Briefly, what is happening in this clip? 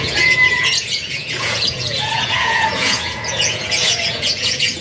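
Many caged canaries chirping and twittering at once, with a few short whistled notes and brief wing flutters.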